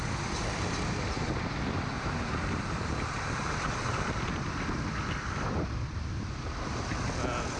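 Heavy diesel truck engine running, a steady low rumble, with wind buffeting the microphone.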